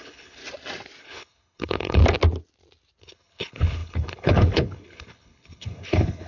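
Several heavy thumps and clunks in three bunches, about one and a half, three and a half and five and a half seconds in, with quieter rustling and handling noise between.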